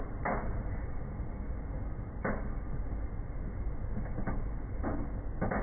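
Wood fire in a fireplace crackling: scattered sharp pops from the burning boards, about seven in all, with a quick cluster of pops near the end, over a steady low rush.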